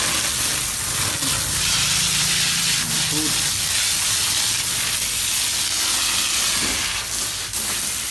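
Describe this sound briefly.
Water from a garden hose spraying steadily onto a dog's wet coat and the wooden deck beneath it, a continuous hiss and splatter.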